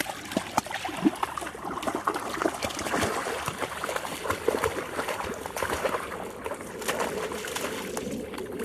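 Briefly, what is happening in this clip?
Puppies splashing through shallow water, with a dog whining on and off.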